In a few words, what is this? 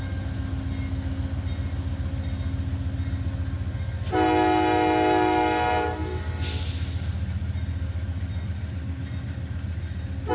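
train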